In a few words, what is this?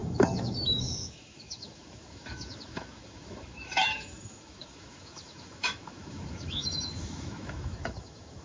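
bird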